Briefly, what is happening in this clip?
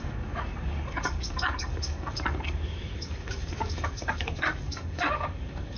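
Domestic hens clucking softly in short calls while feeding.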